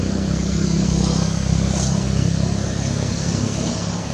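A motor vehicle engine passing, its low, steady hum swelling about a second in and easing off near the end.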